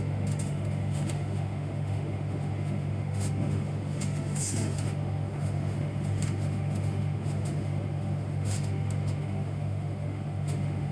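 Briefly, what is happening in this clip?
Scattered small clicks and scrapes of thread being wrapped tightly around a clear plastic tubing hoop and the tube being handled, over a steady low hum.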